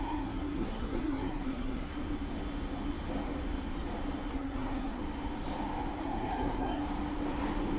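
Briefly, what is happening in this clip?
Inside E217-series commuter train motor car MoHa E217-1 running at a steady speed: a constant pitched hum from the MT68 traction motors and their Mitsubishi IGBT inverter drive, over a continuous rumble of wheels on rail.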